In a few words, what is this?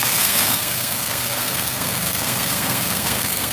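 frying food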